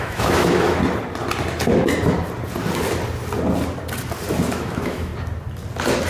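Terriers tearing and pulling at taped cardboard boxes on a hard floor: several short bursts of cardboard ripping and scraping, with thumps as a box is knocked about.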